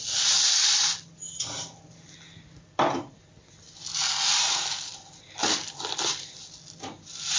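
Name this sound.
pouring grain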